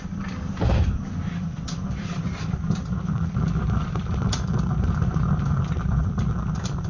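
Fire burning in a homemade steel wood-and-pellet stove: a steady low rumble with scattered sharp crackle ticks. A single loud thump about half a second in.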